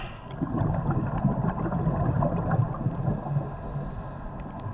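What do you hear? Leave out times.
Underwater ambience picked up by a submerged camera.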